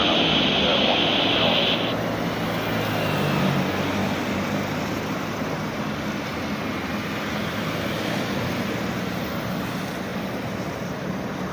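Jet airliner's engines passing along the runway: a steady engine noise with a high whine that stops about one and a half seconds in, then slowly fading.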